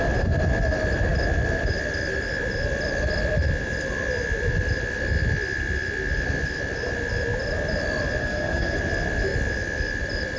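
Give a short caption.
Night-time bush ambience: insects and crickets chirring steadily.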